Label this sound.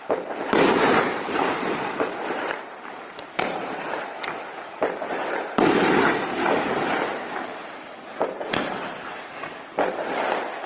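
fireworks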